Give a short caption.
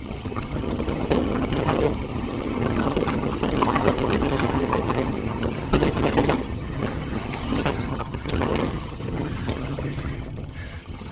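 2021 Specialized Stumpjumper Evo mountain bike rolling down a rocky dirt singletrack: tyres crunching over dirt and rock, with frequent knocks and rattles from the bike as it hits the rocks. Wind rumbles on the chest-mounted camera's microphone.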